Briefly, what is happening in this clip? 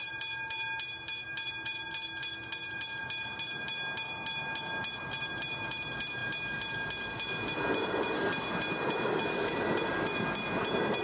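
Level crossing warning bells (Westinghouse hybrid bells) ringing rapidly and steadily while the crossing is activated.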